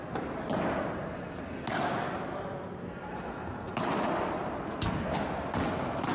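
Padel rally: the ball is struck by rackets and bounces off the court and walls, a series of sharp pops at irregular intervals, each trailing off in echo.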